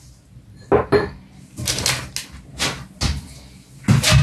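Kitchen handling sounds: a series of short knocks and scrapes as a baking dish of egg-brushed cookie pops is lifted off a wooden table and a pastry brush is set down on a glass bowl, with the loudest thump near the end.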